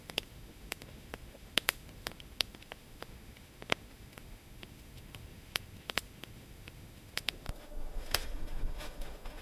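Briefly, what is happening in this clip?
Wood campfire crackling, with sharp irregular pops over a low, steady hiss.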